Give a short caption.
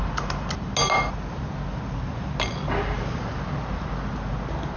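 Metal kitchen utensils, a wire whisk and a mesh sieve, clinking against a glass mixing bowl.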